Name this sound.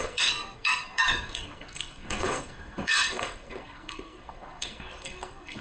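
eating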